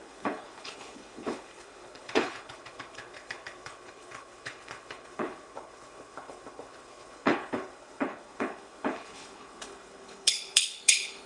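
Metal forks knocking and clinking against a slow cooker's ceramic crock, a dozen or so separate strikes, with a few sharp scrapes about ten and a half seconds in.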